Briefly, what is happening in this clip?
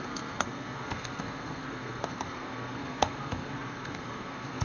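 Irregular keystrokes on a computer keyboard.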